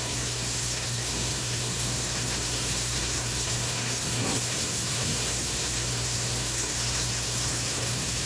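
Oil deep-frying chicken wings and freshly added french fries in a wok, bubbling and sizzling steadily, with a low steady hum underneath.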